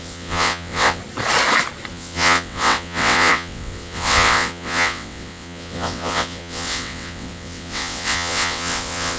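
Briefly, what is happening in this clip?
Hands rubbing and scraping coarsely ground corn across a woven bamboo tray in irregular strokes.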